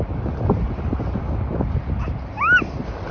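Wind buffeting the microphone, a steady low rumble in gusts. About two and a half seconds in there is one short, high call that rises and falls.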